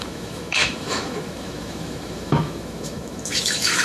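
Screw lid twisted off a 3-quart glass jar of chicken broth with a sharp click about half a second in, and a short knock near the middle. Near the end the broth begins pouring from the jar into a stainless steel stockpot with a steady splashing hiss.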